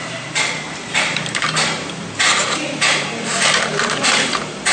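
Fingers handling miniature porcelain tea set pieces in a plastic tray: a string of short rustling scrapes, with a couple of light clicks of the tiny china pieces about four seconds in.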